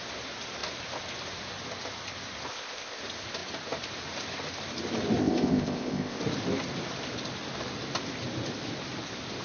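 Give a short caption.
Steady rain falling on wet pavement and grass, with two rolls of thunder.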